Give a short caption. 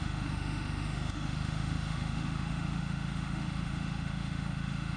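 KAAZ LZ600 walk-behind self-propelled weed mower running steadily under load as it cuts tall weeds, its engine note easing slowly quieter as it moves away.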